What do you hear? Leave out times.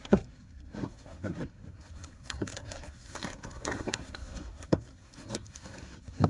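Scattered knocks, taps and rustling of hand work, pieces of material being handled and fitted into place in a small enclosed space.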